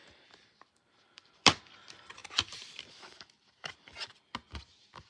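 Plastic DVD case snapping open with one loud click, then a run of sharp plastic clicks as the disc is pressed off the case's centre hub.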